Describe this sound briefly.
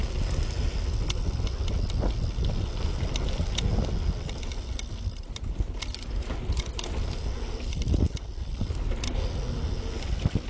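Yeti SB6 mountain bike descending a dirt trail at speed: a steady low rumble of tyres on packed dirt, with scattered clicks and rattles from the bike. The rumble drops away briefly a few times.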